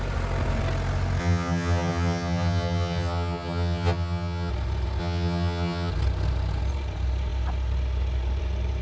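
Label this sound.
motor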